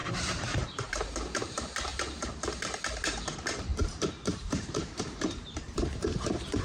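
Wire whisk beating a mixture in a bowl, clicking against the bowl's sides in a steady rhythm of about five strokes a second.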